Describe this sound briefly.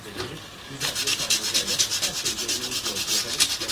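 Abrasive paper rubbed by hand over a fretsawn brass motif to polish it: a couple of single scrapes.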